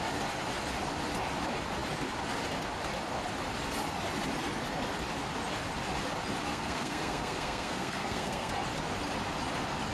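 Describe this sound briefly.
Indian Railways electric locomotive hauling a freight train of covered box wagons.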